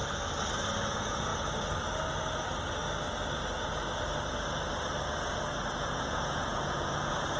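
Steady low hum of idling truck engines, with a single click right at the start.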